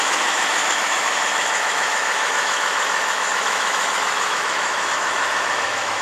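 Volvo VNL 880 semi truck's diesel engine idling steadily, an even running sound with a thin steady whine on top.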